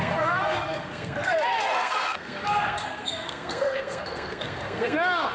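Basketball game on a hardwood gym floor: the ball bouncing, sneakers giving short squeaks, and voices from players and spectators, echoing in the hall.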